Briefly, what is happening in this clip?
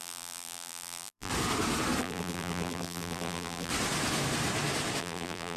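A steady hiss.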